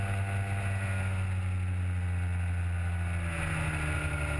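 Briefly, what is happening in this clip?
Rotax 503 two-stroke twin engine of a Hy-Tek Hurricane 103 ultralight, driving a three-blade propeller, running steadily.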